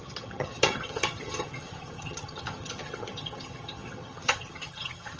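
An aluminium pot lid clanks down onto a pot of tomato stew, followed by a couple of light knocks. Then the stew simmers under the lid with faint bubbling and popping, and there is one more click about four and a half seconds in, as the electric stove's knob is turned.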